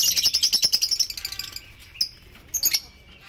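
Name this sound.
lovebird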